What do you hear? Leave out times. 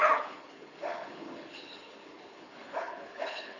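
Dog barking in bouts of several quick barks, with short pauses between the bouts.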